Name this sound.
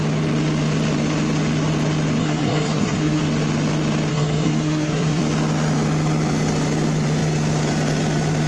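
excavator engine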